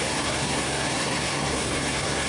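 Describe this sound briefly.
Large mill band saw running steadily and resawing a timber plank, a constant machine hum with the noise of the blade cutting through the wood. It swells slightly now and then as the cut loads it.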